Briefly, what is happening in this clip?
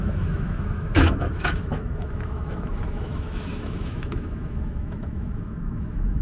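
The Magirus Deutz truck's air-cooled Deutz diesel engine idling.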